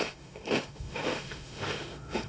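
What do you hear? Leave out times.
Someone chewing crunchy Nestlé Cookie Crisp cereal.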